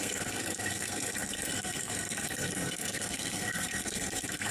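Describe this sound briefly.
Aquarium water bubbling and trickling steadily: a stream of air bubbles rising through the tank and the water stirred by the filter pump, a dense fine crackle without pauses.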